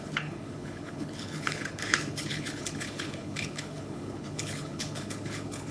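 Small safety scissors cutting a piece of paper: a run of short, faint snips, coming in clusters as the shape is cut out.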